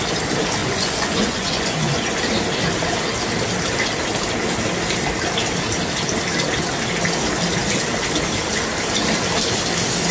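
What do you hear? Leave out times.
Water running steadily, with a few light clicks and knocks.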